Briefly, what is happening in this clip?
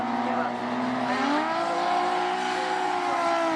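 Two drift cars in a tandem slide, their engines revving up and down repeatedly as the throttle is worked, over the squeal of sliding tyres.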